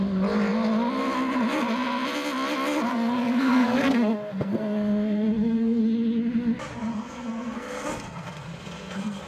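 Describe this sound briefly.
Peugeot 306 Maxi rally car's two-litre four-cylinder engine revving hard at speed, its pitch repeatedly climbing and dropping back with gear changes and lifts.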